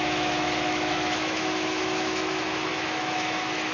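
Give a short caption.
Small tractor's engine running steadily as its rear-mounted cane cutter cuts through old raspberry canes.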